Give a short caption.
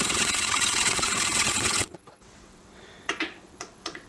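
Hacksaw cutting through a steel bar clamped in a bench vise.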